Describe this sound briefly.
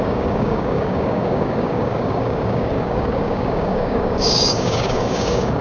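Steady wind and road noise rushing over the microphone of a camera on a racing bicycle at speed.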